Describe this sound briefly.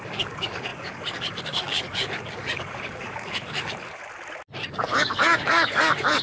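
A flock of ducks quacking in a dense, continuous chorus that breaks off briefly a few times.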